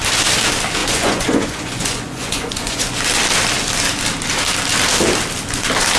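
Gift wrapping paper rustling and crinkling in irregular bursts as presents are handled and unwrapped.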